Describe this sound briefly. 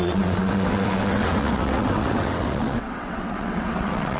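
City street traffic ambience: cars and heavier vehicles passing.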